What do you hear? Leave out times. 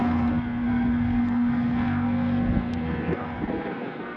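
Small hatchback rally cars (Ford Fiesta, Renault Clio, Citroën Saxo) driven hard one after another on a tarmac stage. Each engine revs high, drops with each gear change and lifts off for corners.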